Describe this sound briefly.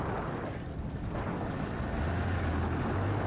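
Paramotor's propeller engine and wind rushing over the microphone during a descent to landing.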